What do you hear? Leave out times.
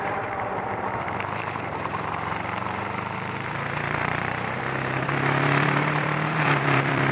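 Kawasaki 454 LTD's liquid-cooled parallel-twin engine running as the motorcycle rides along, with wind noise on the microphone.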